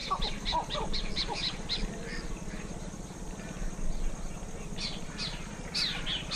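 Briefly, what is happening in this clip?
Birds calling.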